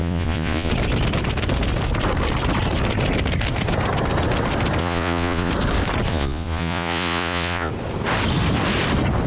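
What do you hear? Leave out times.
Loud wind rushing over a helmet camera's microphone in freefall.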